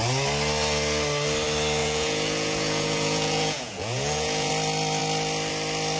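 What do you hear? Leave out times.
Power hedge trimmer running at high speed, its motor note dropping and picking up again about a dozen times as the trigger is released and squeezed between cuts through shrub growth.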